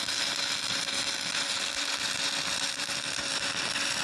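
Stick (SMAW) welding arc crackling and sizzling steadily, with frequent sharp pops, while running a stringer fill pass on a flat test plate. A steady low hum sits underneath.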